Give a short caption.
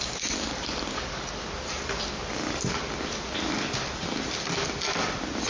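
Exotic Shorthair kitten purring steadily while it plays with a wand toy. Scattered taps and soft knocks come from its paws and the toy on the cloth-covered table.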